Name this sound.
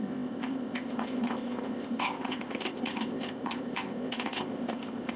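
bottles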